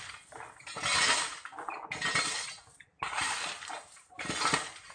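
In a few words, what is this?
shovel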